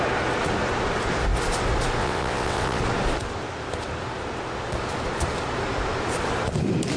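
Bare feet and bodies moving on wrestling mats during an aikido throw, with a few sharp slaps; the loudest, about six and a half seconds in, is the thrown partner's breakfall landing on the mat.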